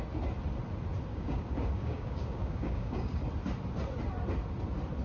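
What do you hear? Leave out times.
Kamikōchi Line electric train running on the rails.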